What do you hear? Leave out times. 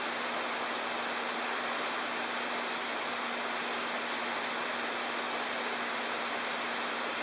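Steady summer rain falling on open water and the ground, an even, unbroken hiss with no individual drops standing out. A faint steady low hum runs underneath.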